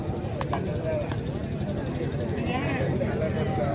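Babble of many voices from a crowd of spectators around a kabaddi court, with three sharp clicks in the first second and a half.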